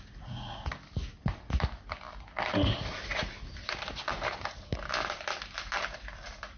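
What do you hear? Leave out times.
White paper wrapper of a Pokémon card multi-pack being picked at and torn open by hand: irregular short rips and crinkles.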